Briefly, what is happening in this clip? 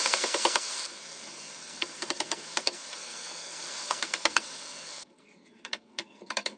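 Claw hammer driving nails into pine fence-paling boards, in several bursts of rapid, evenly spaced taps.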